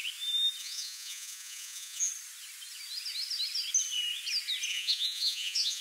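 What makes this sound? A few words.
birds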